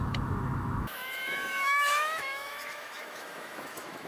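Baitcasting reel spool whining during a cast: a buzzing whine that rises in pitch as the spool spins up, peaks about two seconds in, then falls and stops suddenly. It is preceded by about a second of low rumbling handling noise.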